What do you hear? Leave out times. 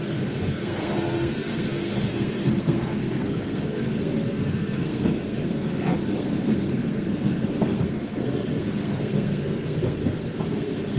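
Ghost train ride car rolling along its track: a steady rumble with occasional sharp knocks and clatters.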